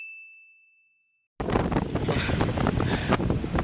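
A single clear, high ding that fades out over about a second and a half, cut in with silence around it. About one and a half seconds in, loud wind buffeting the microphone and vehicle noise come in as the pickup drives along.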